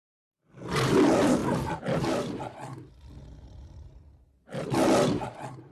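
The Metro-Goldwyn-Mayer logo lion roar: a lion roars twice in quick succession about a second in, growls low for a moment, then roars once more near the end.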